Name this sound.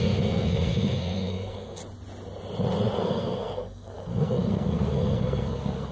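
dog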